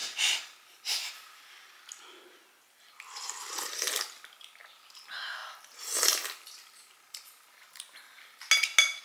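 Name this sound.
slurping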